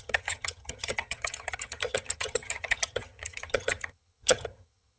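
A very small pencil scratching on sketchbook paper in quick short strokes, several a second, stopping about four seconds in with one more brief burst of strokes just after.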